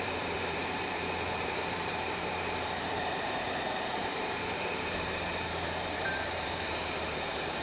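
Electric heat gun running, a steady blowing whoosh with a constant low hum.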